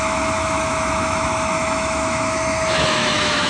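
Wet/dry shop vacuum running steadily, with a steady motor whine, its hose held to the irrigation line's opening to suck the water out of the sprinkler pipes. About two and a half seconds in, the rush of air grows louder and the whine begins to drop slightly.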